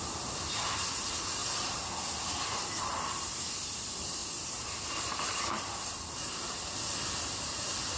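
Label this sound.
hiss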